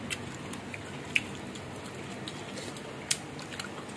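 Scattered light clicks of a metal spoon and other utensils against ceramic bowls and plates, with a quiet pause between them.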